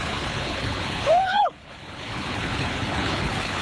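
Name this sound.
flood water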